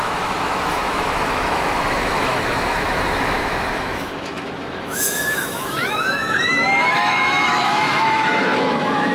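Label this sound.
roller coaster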